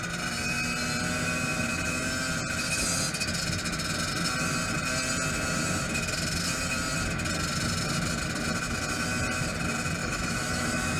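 Two-stroke engine of a Yamaha YZ 85 dirt bike, heard from on the bike, running at steady high revs while cruising on asphalt, with heavy wind rush on the microphone.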